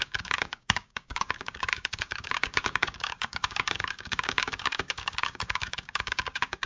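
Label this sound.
mechanical keyboard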